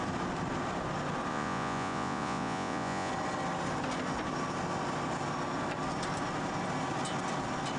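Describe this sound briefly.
Volvo L150H wheel loader's diesel engine running steadily as the machine moves sand, its pitch shifting slightly.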